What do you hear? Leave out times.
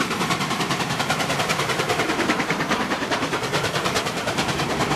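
NSW 59 class steam locomotive 5917 approaching and passing, with its train.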